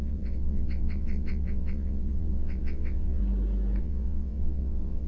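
Small spoon clicking lightly and irregularly against a small plastic cup as a sticky honey mixture is stirred, in runs of quick clicks, over a steady low electrical hum.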